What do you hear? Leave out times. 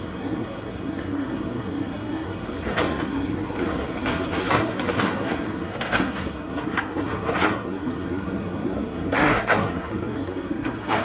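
Komatsu PC200 excavator at work: its diesel engine runs steadily while the steel bucket clanks and knocks on rock and dirt.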